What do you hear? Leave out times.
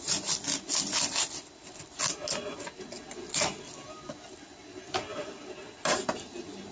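Knife skinning a rockfish fillet on a wooden cutting board: runs of quick scraping strokes as the blade works between skin and flesh, with a few sharp knocks of the knife on the board.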